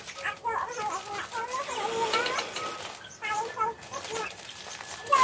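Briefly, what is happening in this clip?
Thin plastic bags crinkling and rustling as handfuls of neem flowers are pushed into them, with birds calling in the background.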